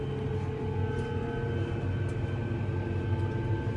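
Fendt tractor's engine running at a steady working speed, heard as a constant drone with a steady hum inside the cab as the tractor drives across the field spraying.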